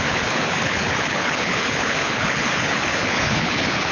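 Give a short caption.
Waterfall and the shallow river rushing over rocks below it: a steady, even noise of falling and running water.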